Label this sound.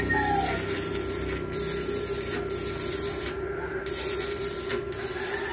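rooster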